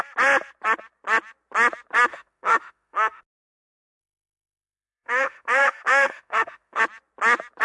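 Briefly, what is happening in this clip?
Duck quacking.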